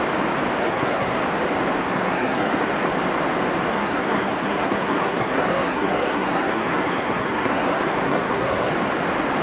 Soundscapes > Nature
River flowing downstream over rocks. Recorded with a ZOOM H6 and a Sennheiser MKE 600 Shotgun Microphone. Go Create!!!